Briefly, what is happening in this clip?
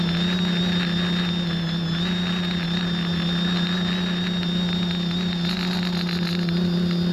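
Quadcopter's four electric motors and propellers running in flight, heard from the camera mounted on the craft: a steady buzzing hum with a thin high whine above it, its pitch wavering slightly.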